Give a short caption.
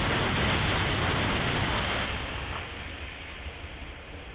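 Tohoku Shinkansen train passing straight through the station at about 291 km/h.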